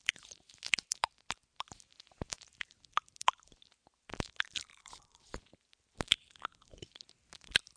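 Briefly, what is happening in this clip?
Wet mouth sounds close to the microphone: an irregular run of quick, sharp clicks and smacks made with a hand cupped over the mouth, as in 'ear eating' ASMR.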